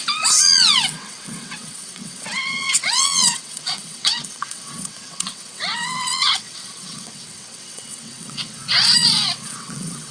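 Newborn kittens mewing: several short, high-pitched calls that rise and then fall in pitch, coming in small groups a few seconds apart. Underneath is a faint, low, steady purr from the nursing mother cat.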